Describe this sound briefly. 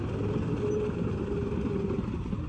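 John Deere 5405 CRDI tractor's diesel engine running under load as it pulls a 10-foot rotavator through a flooded field, churning mud and water. The sound grows steadily quieter as the tractor moves away.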